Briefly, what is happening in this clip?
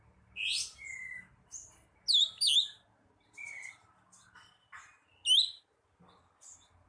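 Lesser green leafbird (cucak ijo mini) singing: short bursts of sharp, high, quickly falling whistled notes.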